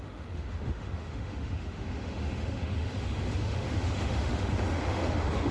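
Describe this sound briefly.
Diesel freight locomotive's air horn sounding two long blasts, a chord of several steady tones, as the train approaches a grade crossing. The rumble of the BNSF manifest train's locomotives and freight cars rolling past follows, with wheels clacking on the rails.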